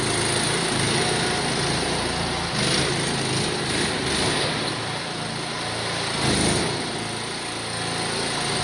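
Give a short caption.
Engine of a Diggit SCL 850 mini stand-on track loader running steadily as the machine is driven and turned on its rubber tracks, with a few brief knocks and small swells in engine speed.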